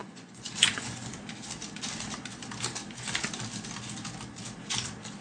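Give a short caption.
Typing on a computer keyboard: a fast, irregular run of faint keystroke clicks.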